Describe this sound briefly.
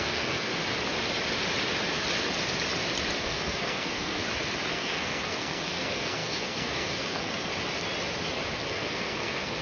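Steady rushing hiss of rain and swollen floodwater from a river in spate.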